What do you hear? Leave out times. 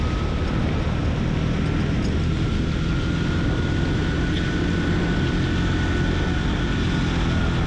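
Motorcycle running at steady road speed among traffic, with a constant rush of road and wind noise.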